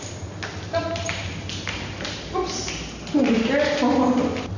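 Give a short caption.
A woman's wordless murmuring in short bursts.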